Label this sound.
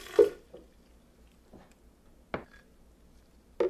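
water pouring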